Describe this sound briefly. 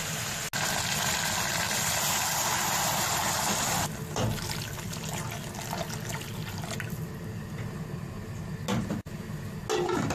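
Roast chicken sizzling in its juices in a hot aluminium pot.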